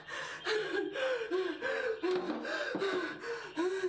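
A woman gasping and whimpering in fright, a quick run of short voiced cries about three a second.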